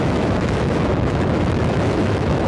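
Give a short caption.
Royal Enfield Thunderbird 500's single-cylinder engine running at highway cruising speed, its exhaust thump buried in a steady rush of wind on the camera microphone.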